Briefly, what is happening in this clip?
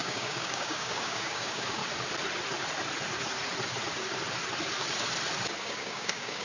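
Steady rush of running stream water.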